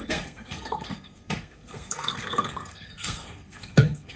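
Fresh mandarin juice pouring and dripping from a plastic hand citrus juicer into a glass pitcher, with a few light knocks scattered through and a sharper one about four seconds in.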